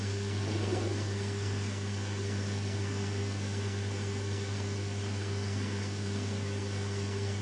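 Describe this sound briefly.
Hoover Dynamic Next washing machine's drain pump running with a steady hum.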